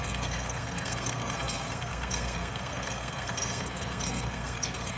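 Atlas metal lathe running with an insert boring bar cutting inside a deep bore in hex stock. The machine noise is steady, with a thin high whine that comes and goes and a few sharp clicks, bunched near the end.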